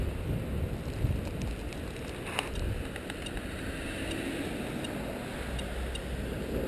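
Handheld SOEKS Geiger counter clicking irregularly, roughly once a second, each click counting a detected radiation particle at background level. Under the clicks is a low rumble, with a few bumps near the start.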